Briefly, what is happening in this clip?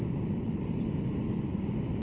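Steady cabin noise of a jet airliner descending toward landing: engine and airflow noise heard from inside the cabin, even and unchanging throughout.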